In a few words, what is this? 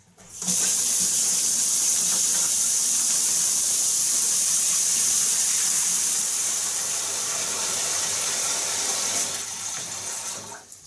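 bath tap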